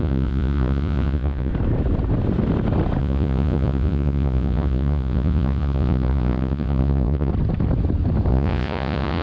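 Wind rushing over the microphone on a motorcycle at about 65 km/h, with the Benelli TRK 502X's 500cc parallel-twin engine running steadily underneath. A louder gust of wind comes near the end.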